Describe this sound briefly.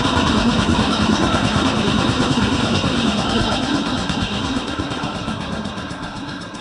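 A small engine running steadily with an even, rapid pulsing beat.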